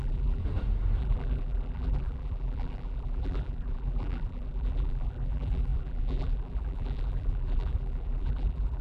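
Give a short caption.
Interior running sound of a JR Kyushu KiHa 125 diesel railcar (Niigata Tekko, DMF13HZ engine) under way: a steady, heavy low rumble with many sharp clicks from the wheels on the track.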